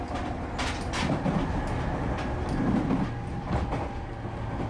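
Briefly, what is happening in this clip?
Running sound inside a JR East 205 series 5000 subseries motor car with Toyo IGBT-VVVF drive, under way at speed. The wheels clack over rail joints now and then, over a steady hum from the drive under the floor that slowly eases down in pitch.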